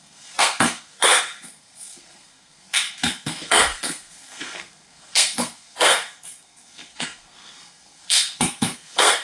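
A small ball bouncing off the floor and wall and being batted back by hand: sharp clicks in four quick groups of two to five, with short pauses between.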